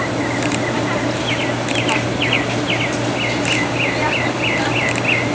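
A bird calling a quick run of short repeated chirps, about three or four a second, over a steady low hum.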